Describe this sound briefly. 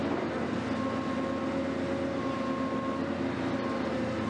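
Hitachi 470 long-reach demolition excavator running steadily under hydraulic load: a droning engine-and-pump whine whose pitch dips slightly now and then, with a few faint knocks.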